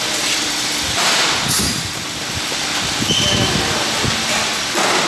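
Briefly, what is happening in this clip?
Hydraulic guillotine shear cutting a thick stainless steel sheet.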